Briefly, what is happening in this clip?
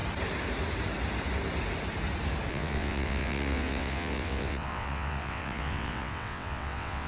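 Steady city street traffic noise: a continuous low rumble of passing cars.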